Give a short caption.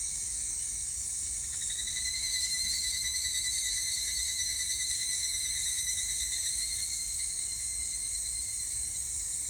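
Higurashi evening cicadas (Tanna japonensis) calling.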